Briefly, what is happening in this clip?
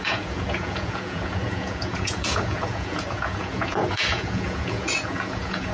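Ladle knocking and scraping against a stainless steel pot as chopped vegetables are stirred in simmering liquid.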